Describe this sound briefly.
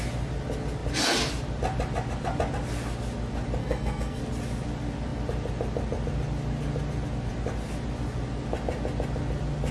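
Black permanent marker scratching on paper in many short hatching strokes, over a low steady hum.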